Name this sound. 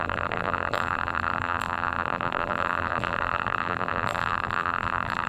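pizza cutter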